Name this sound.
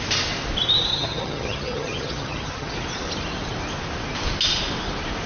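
ambience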